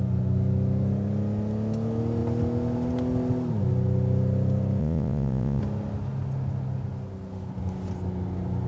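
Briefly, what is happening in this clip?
2021 Acura TLX A-Spec's 2.0-litre turbocharged four-cylinder heard from inside the cabin, revving up under hard acceleration, with Acura's augmented exhaust sound piped in through the speakers in sport mode.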